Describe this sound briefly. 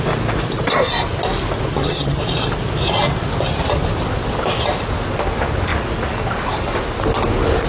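Scattered clinks and clatter of dishes and eating utensils during a meal, over a steady low hum.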